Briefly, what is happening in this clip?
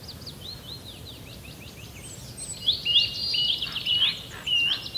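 Small songbirds chirping and singing in fast, high, twittering phrases, several overlapping, with short lulls between bursts.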